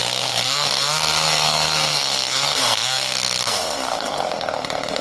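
Gas chainsaw cutting through dry wood at high revs, its pitch sagging and recovering as the chain bites, with a brief dip near three seconds. About three and a half seconds in the throttle is let off and the saw drops to idle.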